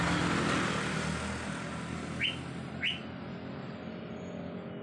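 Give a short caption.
Short, sharp whistled calls from a caged Asian fairy-bluebird, given singly and in quick groups of two or three.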